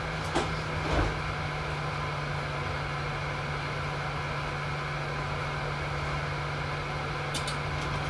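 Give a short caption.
Tram standing still with its onboard electrical equipment giving a steady low hum.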